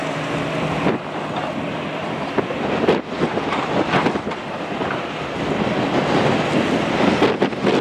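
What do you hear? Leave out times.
Wind buffeting the microphone in irregular gusts over the steady noise of an Airbus A321-200's CFM International jet engines as the airliner taxis along the runway.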